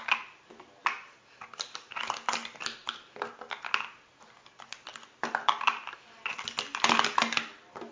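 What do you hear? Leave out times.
Plastic sport-stacking cups being rapidly stacked up and taken down on a mat.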